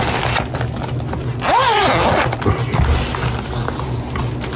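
Zipper on a nylon ukulele gig bag being pulled open, with a quick rasping run of the zipper about two seconds in, a few light clicks, and a soft knock about three seconds in.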